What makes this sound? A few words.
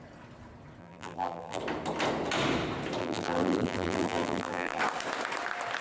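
crowd applause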